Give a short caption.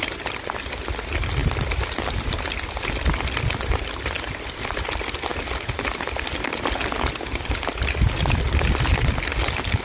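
Steady rain falling on open water and wet waterside grass: a dense hiss of many small drop ticks.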